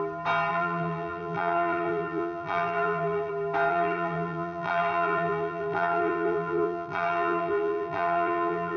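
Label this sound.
church bell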